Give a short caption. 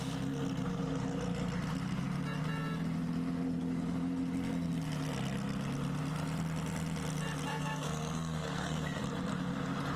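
Ferrari Challenge race cars' V8 engines idling in the pit lane, running steadily with the pitch drifting slowly up and down.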